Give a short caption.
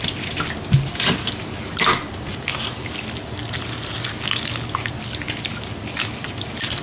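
Jiggly slime squeezed and pulled by hand, giving faint wet squishes and clicks.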